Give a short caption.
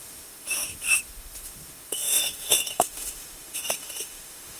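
Refractory firebricks being dry-stacked by hand, hard ceramic bricks clinking and knocking against one another in irregular short clicks.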